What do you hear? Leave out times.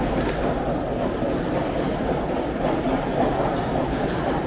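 Airport concourse ambience: a steady low rumble of air handling and crowd murmur, with wheeled suitcases rolling over the hard floor.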